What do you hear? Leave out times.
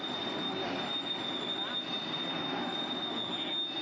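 100-litre vacuum emulsifying homogenizing mixer running, a steady mechanical noise with a constant high-pitched whine.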